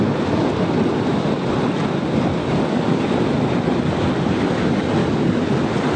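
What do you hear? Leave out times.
Waterfall rushing: a loud, steady noise of falling water.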